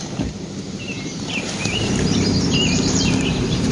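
A car's engine running low and steady as it rolls slowly, growing a little louder about halfway through, with birds chirping over it.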